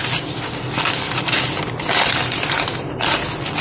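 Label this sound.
paper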